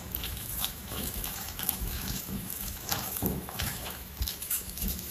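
Wooden spoon stirring a wet, shaggy flour dough in a glass bowl: faint, irregular scraping and squelching strokes.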